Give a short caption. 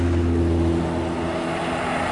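Road traffic at an intersection.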